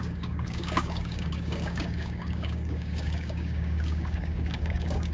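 Small waves lapping and splashing against a dock, in scattered soft slaps over a steady low hum.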